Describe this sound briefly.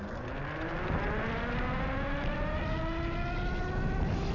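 A 72-volt QS205 rear hub motor whines under full-throttle acceleration from a standstill.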